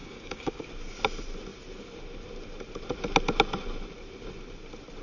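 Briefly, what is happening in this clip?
Steady rush of wind and breaking water around a sailing yacht heeled over in rough seas.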